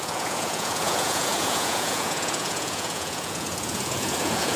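Steady rushing noise of choppy seawater and wind, with a low rough rumble underneath.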